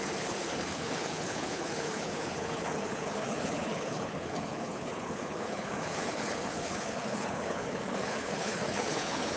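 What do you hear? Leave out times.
Multi-jet low-pressure gas burner, 175,000 BTU, running at 0.5 psi with its ball valve fully open: a steady, even rushing noise of the gas jets burning.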